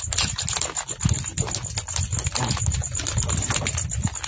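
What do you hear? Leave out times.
Fishing net being hauled by hand over a boat's bamboo gunwale: irregular knocks and clicks of the net against the wood, over a low rumble and a steady high thin whine.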